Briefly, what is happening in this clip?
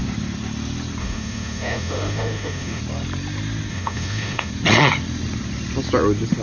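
Dogs wading and swimming in shallow lake water, with faint voices and wavering dog sounds now and then over a steady low background rumble.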